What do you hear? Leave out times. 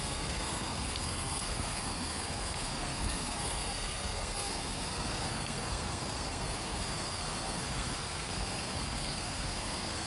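Steady, high-pitched insect drone.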